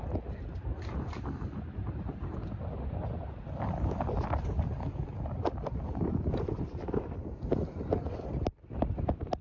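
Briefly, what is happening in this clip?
Wind rumbling on the microphone.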